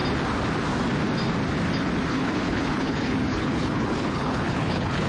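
A 2020 Yamaha R6's 599 cc inline-four, fitted with an Akrapovič full exhaust, running steadily at highway speed, around 140 km/h. Wind rushes over the bike-mounted camera's microphone.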